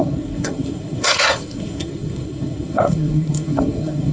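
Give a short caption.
Metal spoon clinking and scraping against a nonstick pan while scooping moist cooked filling into fried eggplant halves: a handful of short clicks.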